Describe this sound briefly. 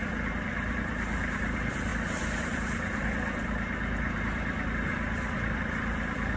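An engine idling steadily, a low even drone, with a couple of faint knocks.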